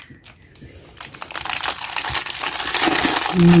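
Thin clear plastic bag crinkling as it is handled and opened. The crinkling starts about a second in and grows louder.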